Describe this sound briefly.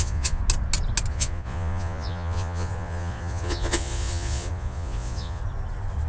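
Flexible rod of a dryer-vent lint brush clicking and scraping against the exterior vent hood as it is worked in and out of the vent.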